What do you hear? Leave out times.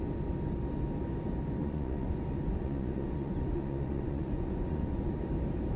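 Cabin noise of an Airbus A321neo climbing out after takeoff: the steady roar of its Pratt & Whitney PW1100G geared turbofans and the airflow, heard from inside the cabin.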